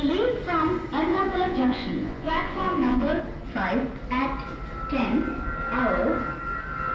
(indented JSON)
{
  "title": "Eranakulam, Eranakulam town, arrival",
  "date": "2009-11-09 10:07:00",
  "description": "India, Kerala, Eranakulam, train, railway station",
  "latitude": "9.99",
  "longitude": "76.29",
  "altitude": "7",
  "timezone": "Asia/Kolkata"
}